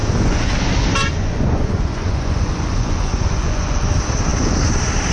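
Steady road traffic noise, with one short vehicle horn toot about a second in.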